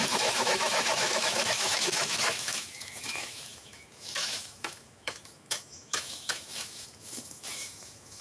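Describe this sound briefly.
Fallen leafy branches rustling and scraping through dry leaf litter as they are pulled and handled, with scattered twig snaps and steps on the leaves.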